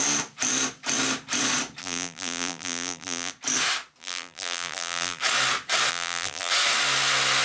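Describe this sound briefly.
Cordless SDS drill boring a pilot hole into a cavity wall with a short masonry bit.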